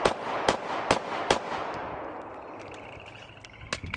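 Handgun fired four times in quick succession, about 0.4 s apart: the last four shots of a five-round timed string. Each shot echoes, and the echo fades over a second or so after the last shot.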